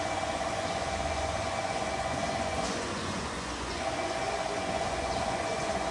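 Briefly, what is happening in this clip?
KiHa 126 diesel railcar rolling slowly at low power, a steady low rumble.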